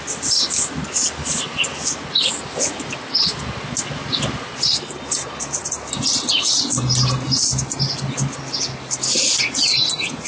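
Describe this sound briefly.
Bundle of copper magnet wire being worked by hand into the slots of an electric motor stator: rapid, irregular high-pitched scratches and squeaks of wire rubbing on the slots and insulation.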